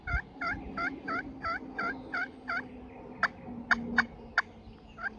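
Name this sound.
turkey call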